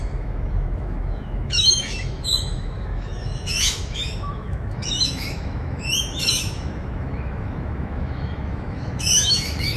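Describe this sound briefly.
Wild birds chirping and calling: many short high calls, some in quick runs, over a steady low rumble.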